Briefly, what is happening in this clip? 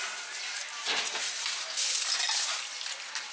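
Hand-lever metal citrus press squeezing orange halves, with juice squirting and splattering into a plastic jug. Irregular sharp clicks and clinks from the press are heard throughout.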